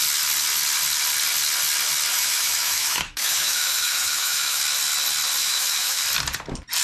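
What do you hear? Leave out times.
Cordless electric ratchet running down the case bolts on a Subaru 5-speed manual transmission.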